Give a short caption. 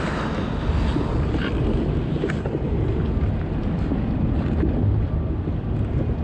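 Wind buffeting the microphone and water lapping around a small boat on open water, a steady noisy rush throughout.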